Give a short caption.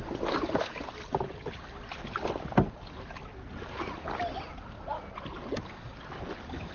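Shallow seawater sloshing and splashing around the kayak, with wind on the microphone and a scatter of sharp knocks.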